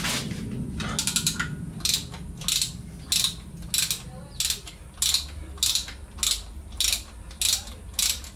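Hand ratchet wrench being worked back and forth on a bolt during engine teardown, each return stroke giving a short burst of clicks, about three strokes every two seconds after a first run of quicker clicks.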